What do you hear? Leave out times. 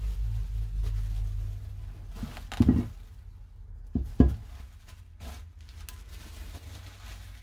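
Plastic bubble wrap rustling and crinkling as it is wrapped by hand around a ceramic muffin pan, with several sharp clicks and knocks scattered through the handling.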